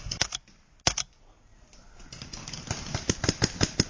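Paintball markers firing: a few pops, a single sharp, loud shot just over half a second in, then from about halfway a rapid string of shots at about six a second.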